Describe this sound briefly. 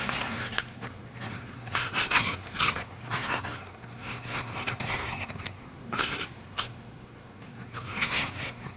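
Paper cupcake liners rustling and crinkling in short, irregular bursts as they are peeled apart from a stack and set into the wells of a cupcake tray.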